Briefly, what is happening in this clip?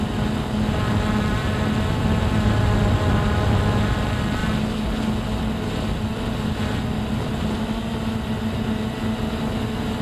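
DJI Phantom 4 quadcopter's propellers and motors humming steadily in flight.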